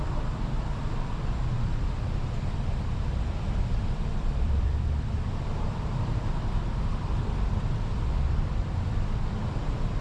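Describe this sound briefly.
Car running, a steady low rumble of engine and road noise heard from inside the vehicle.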